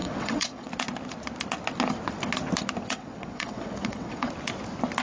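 Wood fire crackling and popping in the open firebox of a Winnerwell wood-burning tent stove, split logs burning, with sharp irregular pops a few times a second.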